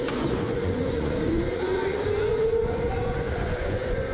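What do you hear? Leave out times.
Electric go-kart motor whining steadily at full speed over a low rumble, its pitch sagging through the corners and climbing again under acceleration.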